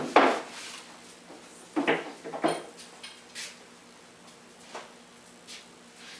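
Several knocks and clatters, as of hard objects being handled or set down: the loudest cluster in the first second, two more about two and two and a half seconds in, then a few fainter taps.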